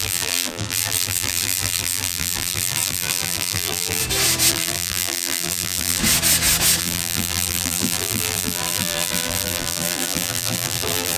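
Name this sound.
sanding block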